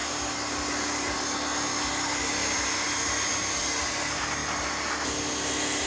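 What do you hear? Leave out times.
Pressure washer running steadily: its pump motor hums under the hiss of the water jet rinsing spray-on spoke cleaner and softened brake dust off a motorcycle's spoke wheel and brake rotor.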